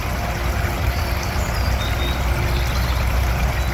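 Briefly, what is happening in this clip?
Running water, like a stream or small cascade, making a steady rushing hiss that shifts in tone as it goes, with a few faint high chirps.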